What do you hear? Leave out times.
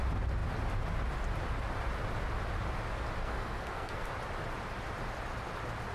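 Steady heavy rain falling on forest trees.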